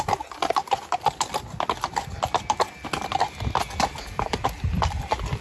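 Horse's hooves clip-clopping on a tarmac road as it is ridden, a steady run of sharp knocks several times a second, with the hooves of a second horse ahead mixed in.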